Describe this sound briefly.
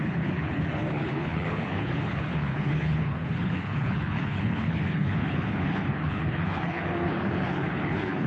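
Several motocross bikes racing around a dirt track, their engines revving up and down and overlapping into a continuous drone.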